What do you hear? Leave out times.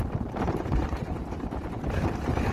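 Wind buffeting the microphone, rising and falling in gusts.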